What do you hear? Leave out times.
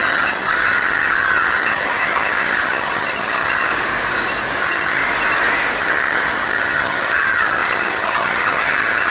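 Crows cawing, faint, several calling over one another, with a few thin high chirps from smaller birds.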